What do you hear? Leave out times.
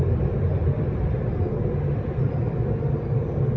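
Kawasaki R160B subway train with Siemens propulsion running at speed between Court St and Whitehall St, most likely in the tunnel under the East River: a steady rumble of wheels on rail with a few faint whining tones that come and go.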